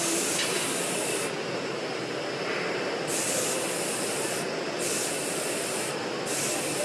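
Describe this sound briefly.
Marchesini packaging machine running: a steady mechanical clatter of its conveyors and transfer arms.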